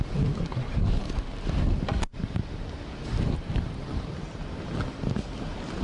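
Wind buffeting the microphone of a camera mounted on the outside of a slowly moving vehicle, in uneven low gusts, with a single sharp click about two seconds in.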